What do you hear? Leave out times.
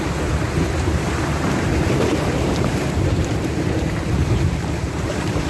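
Sea waves washing and breaking against shoreline rocks, with wind buffeting the microphone. The surf swells louder a few times as waves break.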